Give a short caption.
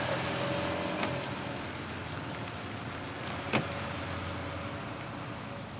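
A car driving away.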